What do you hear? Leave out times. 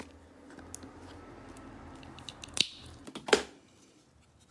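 Handling sounds from hands moving a clay piece and small art supplies on a tabletop: light taps and scrapes.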